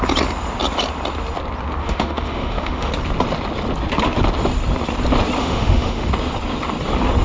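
Mountain bike rolling downhill over a dirt and gravel trail: steady tyre noise with many sharp clicks and rattles from the bike, over a low rumble.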